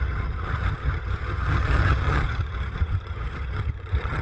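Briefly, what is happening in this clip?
Go-kart engine running at speed on the track, its pitch drifting up and down as the kart accelerates and slows, with heavy wind rumble on the onboard microphone.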